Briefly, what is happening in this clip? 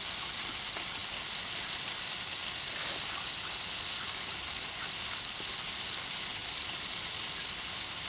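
Neon sparkler burning with a steady fizzing hiss and light crackle, while crickets chirp in quick pulsed trills.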